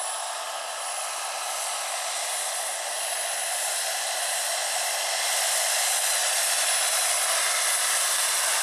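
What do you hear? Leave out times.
Jakadofsky Pro 6000 model gas turbine of a large RC Gazelle helicopter running with a steady high whine and the rush of the spinning main rotor.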